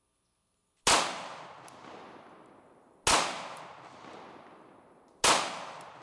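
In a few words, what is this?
pistol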